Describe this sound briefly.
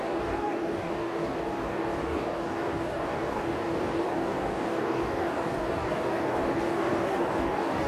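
Alco diesel locomotive running as it rolls slowly into a platform and past, with a steady tone held through the first two-thirds, growing louder as it comes alongside. The sound drops back to the lighter rumble of the carriages rolling behind it.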